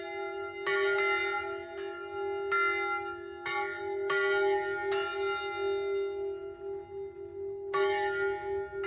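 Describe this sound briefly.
Three swinging church bells in a steel-frame tower ringing together.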